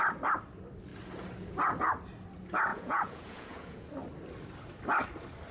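Small Pomeranian barking: seven short, high-pitched barks, mostly in quick pairs, with longer gaps between the later ones.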